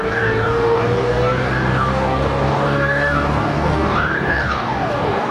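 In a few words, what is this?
siren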